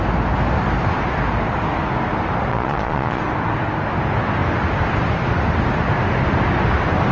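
Steady outdoor background noise, an even rumble and hiss with no distinct events.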